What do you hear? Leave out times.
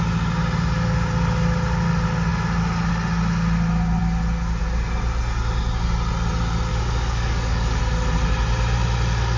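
Caterpillar hydraulic excavator's diesel engine running steadily as it digs and loads soil into a dump truck.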